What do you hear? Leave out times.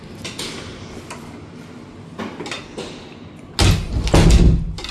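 Hotel room door being closed: a few light clicks from the key card and handle.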